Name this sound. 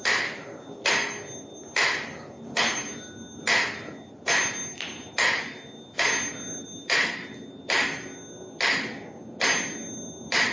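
metronome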